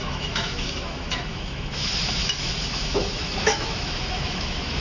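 Uttapam sizzling on a hot iron griddle, the sizzle growing suddenly louder about one and a half seconds in as the uttapam is turned over onto its tomato-onion topping. A metal spatula scrapes and taps on the griddle a few times.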